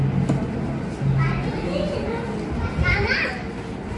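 Indistinct chatter from an audience in a hall, with higher, child-like voices rising above it twice, about one and a half seconds in and again about three seconds in.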